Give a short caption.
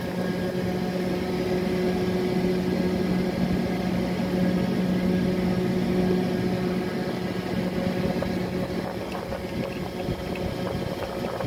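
Steady hum of a small motor running at a constant pitch.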